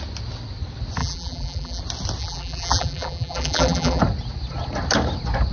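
Welded-wire fence panel being handled against steel T-posts: two sharp metal clicks, about three and a half and five seconds in, over a faint low rumble.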